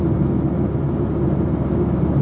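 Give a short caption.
Running sound heard aboard a Mitsubishi Fuso PA-MK25FJ route bus: the diesel engine drones steadily as the bus drives.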